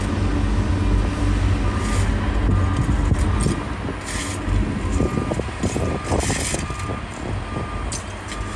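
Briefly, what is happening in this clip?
Heavy earthmoving machinery's diesel engine running, with a reversing alarm beeping at a steady repeat.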